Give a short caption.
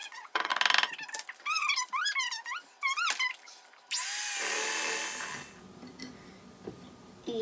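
Electric hand mixer running on its lowest speed in cake batter.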